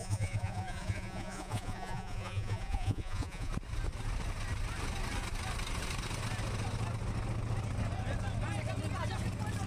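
A semi-trailer lorry's engine idling close by, a steady low hum, with people talking indistinctly in the background.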